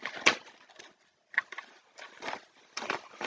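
Rustling and crinkling of black plastic packaging being handled and pulled off a new tripod, in short irregular bursts with a sharp click about half a second in.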